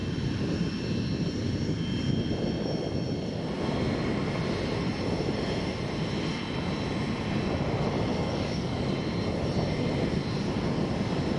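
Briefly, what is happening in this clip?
Jet aircraft turbofan engines running: a steady rushing sound with a high whine of several tones.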